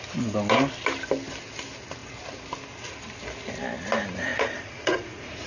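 Metal spoon stirring sliced onions and ginger in hot olive oil in a nonstick pot, clicking and scraping against the pan in a few sharp knocks about half a second in and again around three and a half to four and a half seconds in, over a faint sizzle of the oil.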